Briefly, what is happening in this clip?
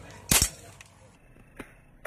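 Air rifles firing at a shooting range.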